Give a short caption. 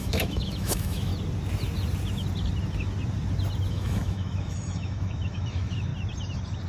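Young chicks peeping, many short high chirps one after another.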